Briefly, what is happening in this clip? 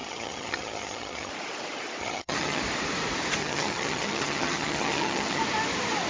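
Steady rush of a mountain river, the East Fork of the San Gabriel River, running over rocks.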